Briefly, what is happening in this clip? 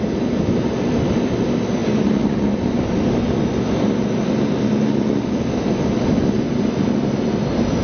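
Airliner engines running steadily.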